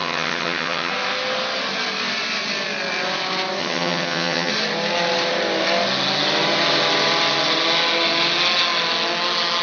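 Several dirt-track race cars' engines running in a pack around the oval, their pitches rising and falling as they rev and lift for the turns. The sound swells to its loudest around the middle, as the pack passes, then eases off.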